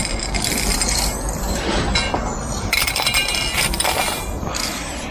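Aerosol spray paint cans clinking and rattling against each other as they are handled, in several short bursts.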